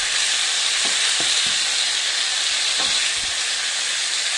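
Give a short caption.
Sliced leeks and carrots sizzling in a stainless steel pan as they are stirred with a wooden spoon, the spoon knocking against the pan now and then.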